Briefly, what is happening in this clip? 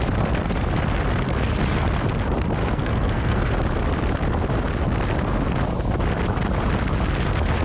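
Wind rushing and buffeting over the microphone of a motorcycle riding at around 70 km/h. The noise is loud and steady, with the machine's running sound mixed into it.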